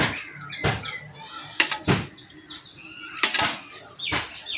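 A hand scooping curd out of a steel pot and slopping it onto rice on a banana leaf: a few sharp taps and knocks against the pot and the leaf, with wet splats in between.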